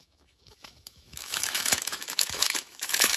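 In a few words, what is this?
plastic wrapper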